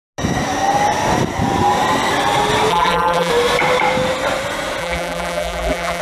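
Copenhagen Metro driverless train (Hitachi Rail Italy Driverless Metro) pulling away from the platform: its traction motors' whine rises slowly in pitch as it gathers speed, over the rumble of wheels on rail. There is a single knock about one and a half seconds in, and the sound eases off as the train moves away.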